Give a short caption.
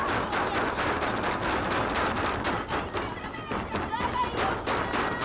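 Spectators cheering, shouting and clapping rapidly and loudly for an inline speed skater sprinting on the track.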